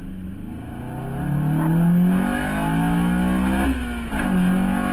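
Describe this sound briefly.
Honda Civic EK4's 1.6-litre VTEC four-cylinder engine revving hard through the gears under full acceleration.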